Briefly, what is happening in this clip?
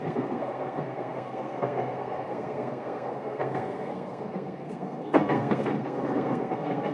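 JR East E233-7000 series electric commuter train running, heard from inside a motor car: a steady rumble of wheels on rail.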